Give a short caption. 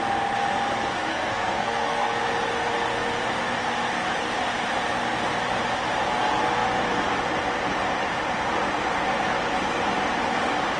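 E231 series electric multiple unit train running, a steady rumble of wheels on rail. It has a couple of sharp knocks.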